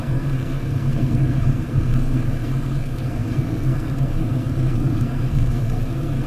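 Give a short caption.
Steady low rumble of tyre and engine noise inside a car cruising at motorway speed.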